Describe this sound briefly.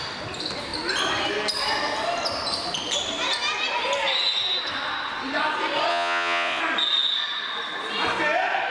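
A handball bouncing and being played on a sports-hall floor, with repeated sharp thuds, and high voices calling across the court, all ringing in a large, echoing hall.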